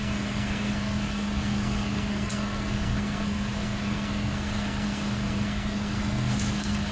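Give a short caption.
Steady low mechanical hum from a running motor.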